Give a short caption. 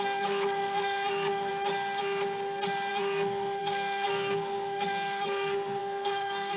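CNC router spindle running with a steady whine while a small end mill cuts into a blue block.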